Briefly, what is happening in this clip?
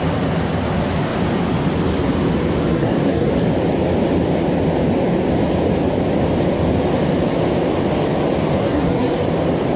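Rubber-tyred MR-73 metro car running at speed through a tunnel, heard from inside the car.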